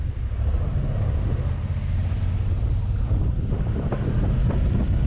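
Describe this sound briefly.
Wind buffeting a helmet-mounted microphone over a motorcycle's running engine, a steady gusty rush with a low rumble underneath.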